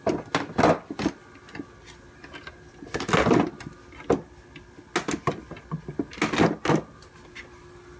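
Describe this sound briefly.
Handling noise from an electric longboard being turned over on a table.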